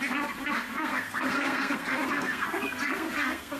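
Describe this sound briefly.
A flock of 40-day-old ducks quacking and chattering continuously as they feed, with many small clicks mixed in.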